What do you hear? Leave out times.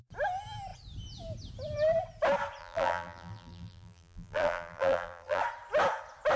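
Dog barking in quick runs of several barks, with yelps and whines between the runs.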